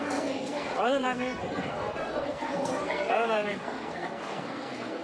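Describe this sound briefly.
Many people talking at once around dining tables in a hall, a steady babble of overlapping conversation.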